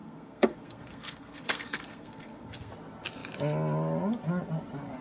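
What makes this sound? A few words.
metal parts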